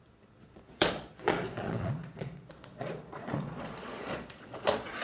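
A knife blade slitting and scraping along clear packing tape on a cardboard shipping box, scratchy tape and cardboard noise. It starts sharply about half a second in, after a brief lull.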